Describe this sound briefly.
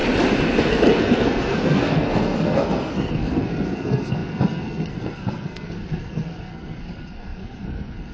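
Two coupled EN57 electric multiple units running past along the platform, wheels clattering over the rail joints.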